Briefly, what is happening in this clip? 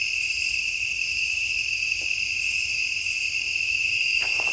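A steady chorus of night insects trilling without a break.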